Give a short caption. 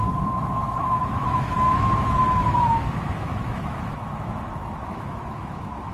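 Thunderstorm wind buffeting the microphone over a heavy downpour, a dense low rumble throughout.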